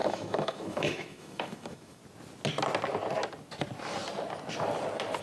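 Handling noises from a plastic coolant tank: scattered light clicks and knocks, about a dozen, with soft rubbing as the tank, its cord and plug are moved.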